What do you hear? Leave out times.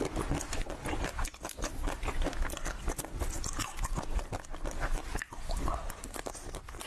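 Close-miked crunching of dyed ice balls frozen with basil seeds as they are bitten and chewed: a dense, irregular run of sharp cracks and crackles.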